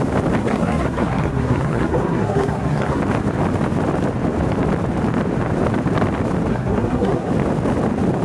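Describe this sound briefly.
Wind rushing past the open window of a moving car and buffeting the microphone: a loud, steady rushing that does not let up.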